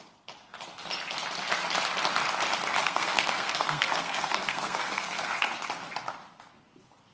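Audience applauding: scattered claps swell into steady applause about half a second in, then fade away over the last couple of seconds.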